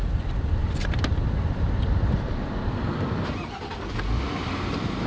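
Land Rover LR4's supercharged V6 and cabin blower giving a steady low rumble inside the parked cabin, with a couple of sharp clicks about a second in. The engine goes quiet around three and a half seconds in and is started again about a second later, settling back to idle.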